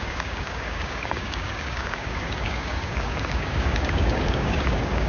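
Steady rain falling, an even hiss with scattered single drops ticking close by.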